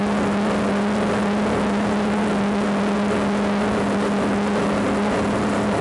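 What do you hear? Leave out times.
Unlimited Light racing hydroplane's engine heard from inside the cockpit, running at a steady pitch over a constant rushing noise.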